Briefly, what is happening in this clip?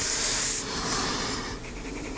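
Coloured pencil scratching on paper in short repeated shading strokes, over a faint steady hum.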